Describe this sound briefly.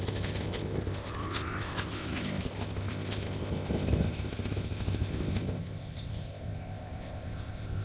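Street ambience of people talking and motorcycle engines running, with a steady low hum.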